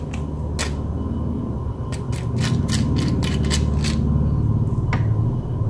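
A run of sharp, light clicks and taps from a silicone basting brush dipped in a small ceramic bowl and dabbed onto pork skin, busiest in the middle, over a steady low hum.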